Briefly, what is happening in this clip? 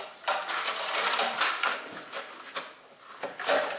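Electrical wires being pulled through half-inch EMT steel conduit with a fish tape: irregular scraping and rattling of wire and tape against the metal pipe, with a few ringing metallic clinks.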